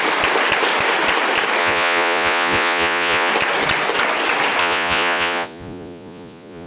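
Audience applauding, a dense patter of many hands clapping that stops abruptly about five and a half seconds in.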